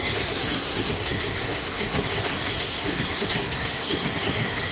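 Passenger train coaches passing at speed close by: a loud, steady rush of wheels on the rails with a fast, continuous rattle.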